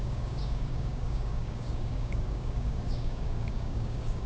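Small birds chirping, short falling calls about once a second, over a steady low rumble.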